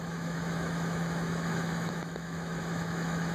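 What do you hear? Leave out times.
Airliner cabin noise during taxi.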